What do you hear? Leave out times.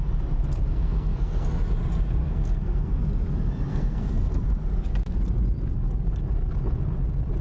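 Steady low rumble of a vehicle driving on a gravel road, engine and tyre noise heard from inside the cab.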